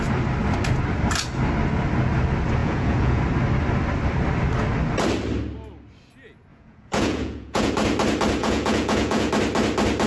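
AR-15-style rifle in 5.56 fired on an indoor range, each shot echoing. A single shot about four and a half seconds in, another about two seconds later, then a rapid string of about fourteen shots at roughly five a second.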